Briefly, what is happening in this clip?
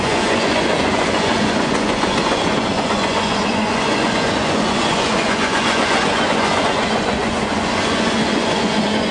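Freight train cars (hoppers, boxcars, an autorack and tank cars) rolling steadily past: the continuous rumble and clatter of steel wheels running on the rails.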